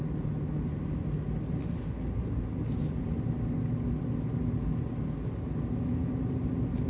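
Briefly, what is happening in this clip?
Jeep Liberty driving steadily on a snow-covered road, heard from inside the cabin: a steady engine hum with tyre and road noise.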